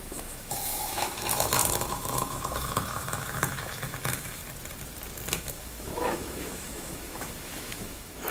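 Hot water poured from a kettle into a glass mug onto dried guelder rose flowers, faint, starting about a second in and tailing off a little after halfway.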